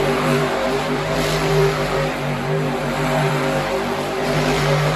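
Monster truck's supercharged V8 running loud and steady as the truck spins in circles on the dirt floor.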